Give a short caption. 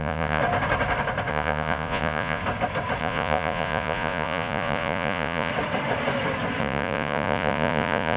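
A heavy machine's diesel engine running steadily with an even throb.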